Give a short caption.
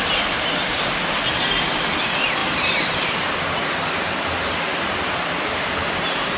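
Shallow forest stream running with a steady rush of water, with scattered short high chirps over it.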